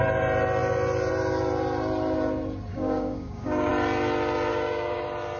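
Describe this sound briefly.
Diesel locomotive's air horn sounding a chord of several steady tones over the low rumble of a passing train.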